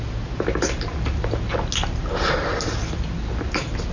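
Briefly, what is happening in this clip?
Close-miked eating: a person biting and chewing tteokbokki rice cakes in spicy sauce, with irregular sharp crunches from the crispy fried potato.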